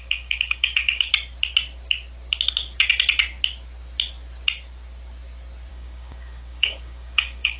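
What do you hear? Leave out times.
Big brown bat echolocation calls made audible through a bat detector, heard as trains of rapid clicks.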